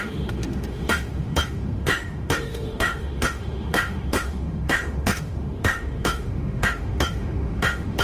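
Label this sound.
anvil hammering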